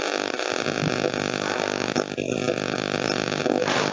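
A steady, buzzing drone at one fixed pitch: unwanted background noise coming through a participant's open microphone on a video call.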